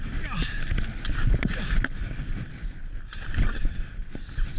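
Skis hissing and swishing through deep powder snow during a tree run, with a low rumble of motion throughout. Two sharp knocks about one and a half seconds in.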